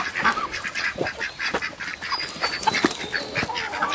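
A flock of ducks quacking, with many short calls overlapping one another.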